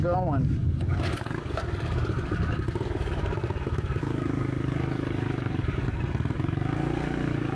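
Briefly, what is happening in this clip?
Small engine running and revving across several cut-together shots, with voices over it.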